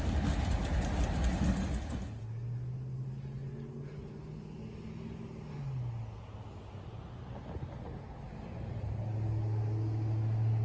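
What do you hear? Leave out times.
Diesel locomotive running.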